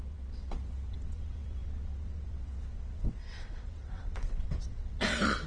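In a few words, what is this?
cough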